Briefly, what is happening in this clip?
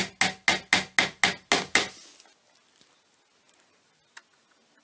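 Hammer tapping small nails into the hardboard back panel of a flat-pack chest of drawers. A few scattered knocks come first.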